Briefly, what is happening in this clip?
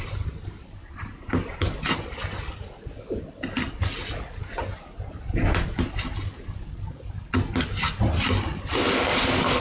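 Handling noise at a woodcarving bench: scattered light clicks and knocks as fingers and a carving knife work on a wooden printing block.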